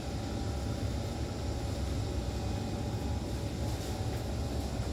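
Steady low rumble and hiss inside the passenger car of an SMRT C151 metro train.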